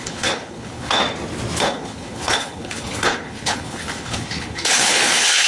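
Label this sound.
hammer, drill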